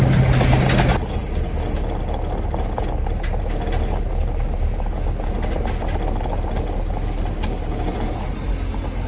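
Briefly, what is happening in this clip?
Truck engine on the road.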